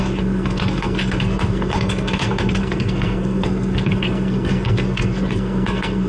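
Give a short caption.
A metal fork clicking and scraping against a plastic food container as ranch dressing, buffalo hot sauce and cream cheese are stirred together: many irregular quick clicks, over a steady low hum.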